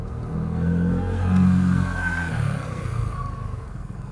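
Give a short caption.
A motor vehicle driving past.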